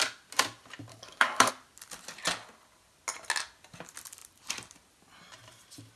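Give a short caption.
Craft supplies being handled on a tabletop: a run of irregular small clicks and knocks.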